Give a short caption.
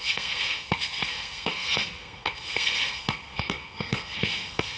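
Celtic Fireworks 'The Tardis', a 126-shot single-ignition firework cake, firing.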